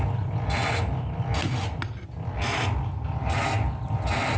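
Ford Model T's four-cylinder engine being turned over slowly by its electric starter, a low motor hum with an even surge a little more than once a second as each cylinder comes up on compression. It is a cold start with the choke pulled, and the engine does not fire.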